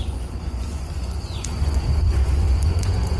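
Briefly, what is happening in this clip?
Dense crackling and hiss from a charcoal fire grilling a salt-crusted fish, over a steady low rumble.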